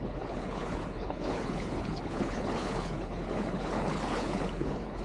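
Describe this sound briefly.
Steady rush of water and wind as a small cabin boat runs at speed: wash along the hull and spray, with wind buffeting the microphone in slow gusts.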